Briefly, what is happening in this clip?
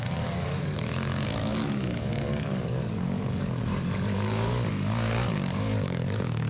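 Motocross dirt bike engines revving hard and easing off again and again as the bikes ride the dirt track, several engines overlapping at different pitches.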